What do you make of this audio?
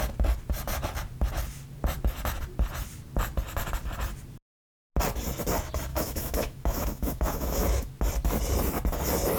Sound effects > Objects / House appliances
Pencil write words
Pencil scribbles/draws/writes/strokes words.
draw, pencil, write